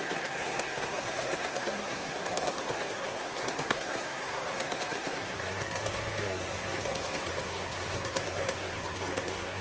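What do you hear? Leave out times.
HO-scale model train running: the Roco DB class 110 locomotive's small electric motor whines while the wheels of the coaches click rapidly over the track.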